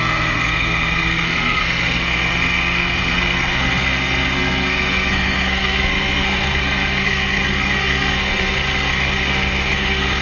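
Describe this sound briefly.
Skyrider ultralight aircraft's engine and propeller running steadily in flight, heard on board with a rush of wind.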